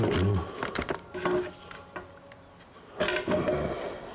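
A plastic rotary-tool accessory case and small packages being handled: clattering and rustling in bursts, loudest at the start and again after about three seconds.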